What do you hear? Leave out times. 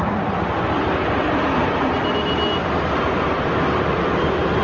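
Boeing 777-300ER's twin GE90 turbofan engines running at taxi power: a steady jet roar with a high whine over it as the airliner taxis.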